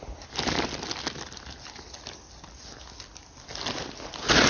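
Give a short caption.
Mushrooms being handled and their stems trimmed with a knife: soft crinkling rustles and small crunches and clicks.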